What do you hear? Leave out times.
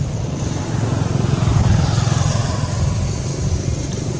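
Steady low rumble of a motor vehicle engine running.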